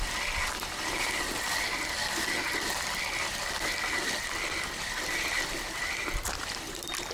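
Spinning reel being cranked steadily to bring in a hooked roach: a whirring with a regular pulse about twice a second. The cranking stops about six seconds in, followed by a click and light splashing as the fish reaches the surface.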